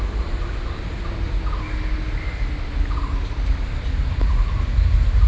Xizhi, New Taipei City - Nature sounds
New Taipei City, Taiwan, 16 July 2012, ~08:00